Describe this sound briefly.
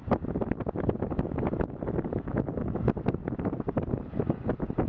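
Strong wind buffeting the microphone in rapid, irregular thumps, over the steady roar of a Boeing 757's jet engines as it lands.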